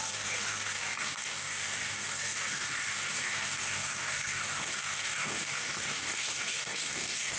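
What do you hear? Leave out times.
Land Rover Discovery 2's 4.0 litre V8 running at low revs as the truck crawls over rocks, with a few sharp knocks along the way.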